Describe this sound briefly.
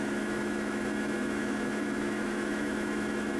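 Steady electrical hum with a faint hiss from a powered-up Romi C680 CNC lathe standing idle, its spindle stopped.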